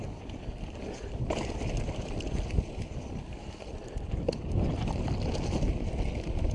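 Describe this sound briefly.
Mountain bike riding over rocky dirt singletrack: a rumble of tyres on loose rock and dirt, with sharp knocks and rattles from the bike as it hits rocks. Wind buffets the microphone, and the whole sound rises and falls in surges with the terrain and speed.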